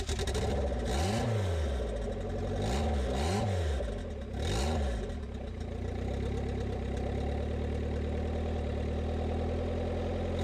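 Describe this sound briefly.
Turbocharged Honda Civic four-cylinder engine running on its first start after the build, revved in five quick throttle blips.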